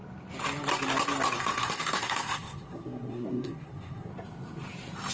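Metal rod clattering and scraping inside a motorcycle muffler's steel body: a rapid run of metallic clicks and rattles for about three seconds, then much quieter.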